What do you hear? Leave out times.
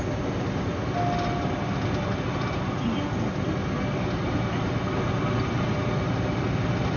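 Interior running sound of a Nissan Diesel Space Arrow RA coach at motorway speed: its inline-six turbo diesel and torque-converter automatic give a steady, heavy rumble under road noise.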